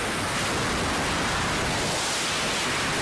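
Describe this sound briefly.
Loud, steady rush of wind blasting over the microphone of a phone filming from a moving car, with gusty low rumble.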